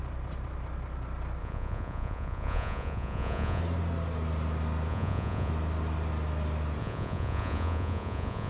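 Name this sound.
dump truck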